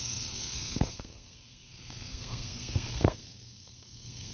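Burger patties sizzling on a Blackstone gas flat-top griddle, a steady hiss that dips twice, with two sharp knocks about a second in and again about three seconds in.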